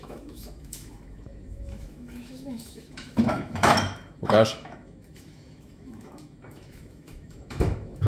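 Small glass jars and food items knocking and clinking on fridge shelves as they are moved about, with a few brief murmured words midway. Near the end comes a louder thump as the fridge door is pushed shut.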